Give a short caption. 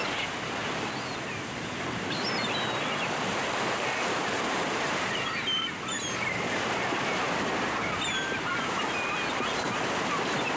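Ocean waves washing in slow swells, with birds chirping and calling here and there.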